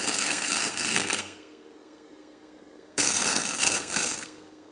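Flux-core wire welder arc crackling in two short bursts, tacks being stacked to fill a blown-out hole in thin-wall tube. The first burst stops about one and a half seconds in; the second starts about three seconds in and lasts just over a second.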